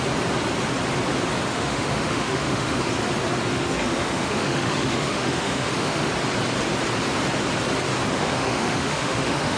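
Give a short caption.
Steady hiss of heavy rain, even and unchanging throughout.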